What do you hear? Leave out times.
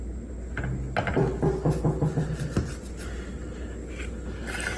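Small handling noises from a thermal paste syringe and the plastic ABS module on a stone countertop: a quick run of light clicks and scrapes.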